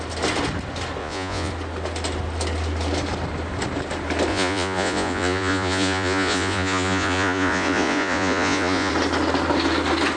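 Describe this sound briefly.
Avant compact loader's engine running while its front plough blade pushes and scrapes snow along a packed, icy road, with a constant low hum and many clicks and rattles.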